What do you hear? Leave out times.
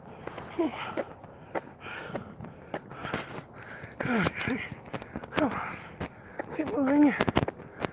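A man breathing hard.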